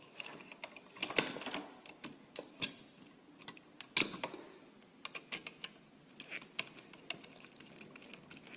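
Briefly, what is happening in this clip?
Irregular clicks and taps of a screwdriver, stiff wire ends and a three-way toggle switch knocking against a metal switch box as the wires are hooked to the switch's terminal screws.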